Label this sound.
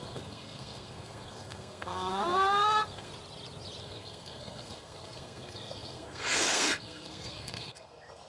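peafowl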